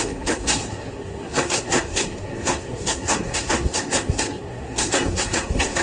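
Cat scratching and shifting about inside a cardboard box: quick, irregular scrapes and rustles against the cardboard.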